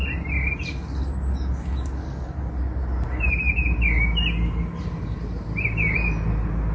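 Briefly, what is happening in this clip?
Small songbirds chirping in short, repeated phrases, over a low steady hum.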